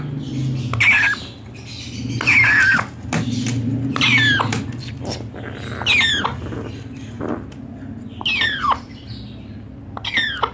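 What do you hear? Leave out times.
Congo African grey parrot chicks calling.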